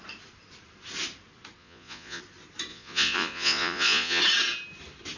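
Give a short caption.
Pencil scratching as lines are marked across a wooden board frame, amid light taps and clicks of a ruler and small tools on the workbench.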